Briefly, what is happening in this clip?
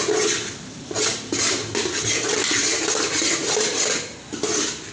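Metal spoon scraping and knocking against a steel pot in repeated strokes, stirring semolina as it roasts in ghee.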